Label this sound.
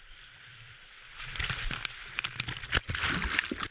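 river rapids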